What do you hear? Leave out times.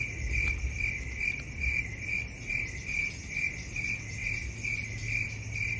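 Crickets chirping.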